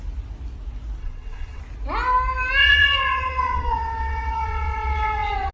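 A tabby cat meowing: one long, drawn-out meow that starts about one and a half seconds in, rises, then slowly falls in pitch for over three seconds before cutting off suddenly.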